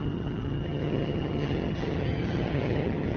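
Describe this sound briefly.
R32 subway train pulling into an underground station: a loud, dense rumble that builds as it approaches.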